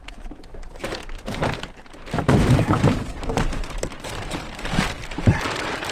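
Thick plastic wrapping crinkling and rustling as it is handled and pulled off a metal rack, with a heavier bump about two and a half seconds in as the rack is laid across its cardboard box.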